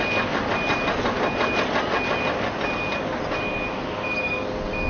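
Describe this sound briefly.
Roar of a Boeing 777's twin GE90 engines as the airliner rolls out on the runway after landing.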